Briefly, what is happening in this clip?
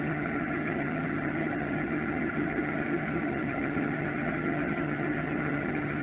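Offshore powerboat engines idling with a steady, even drone.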